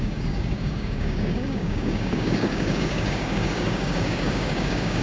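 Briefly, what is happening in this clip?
1967 Ford Mustang's S-code 390 cubic-inch big-block V8 running just after a cold start.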